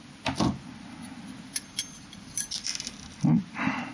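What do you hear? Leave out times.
Light metallic clicks and clinks: steel long-nose pliers set down on a tabletop and a small metal gyroscope frame handled.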